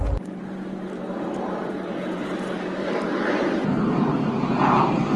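Engine noise from something passing, growing steadily louder over several seconds. The deep rumble cuts off abruptly just under half a second in.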